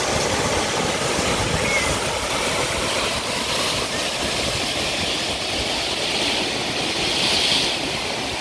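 Ocean surf washing over the shallows, with wind rumbling on the microphone. The wash eases a little in the second half.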